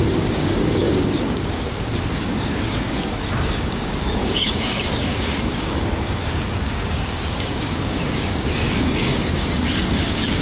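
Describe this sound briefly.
Steady rain falling on foliage, an even hiss.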